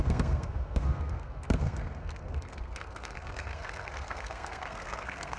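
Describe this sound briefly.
Aerial firework shells bursting in rapid succession, many sharp booms over a continuous deep rumble.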